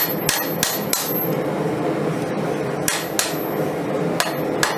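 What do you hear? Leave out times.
Hand hammer striking a red-hot 5160 leaf-spring steel Bowie blade on an anvil.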